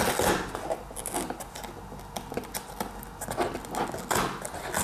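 Perforated tear strip on a cardboard box being pulled open slowly by hand: faint cardboard tearing and crackling, with a sharp rip about half a second in and two more near the end.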